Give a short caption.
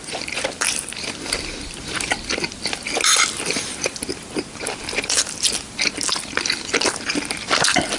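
Close-miked mouth sounds of a person eating mouthfuls of Chapagetti black-bean instant noodles: chewing with irregular wet clicks and smacks, a few louder bites scattered through.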